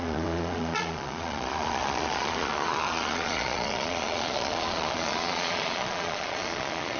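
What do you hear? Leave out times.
Tour buses and cars driving past on the road: steady engine and tyre noise.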